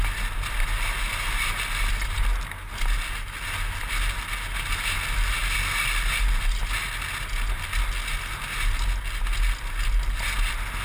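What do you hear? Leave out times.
Mountain bike descending a rough dirt-and-gravel trail, heard from the rider's helmet camera.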